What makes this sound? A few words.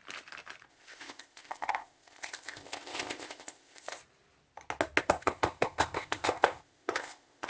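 spatula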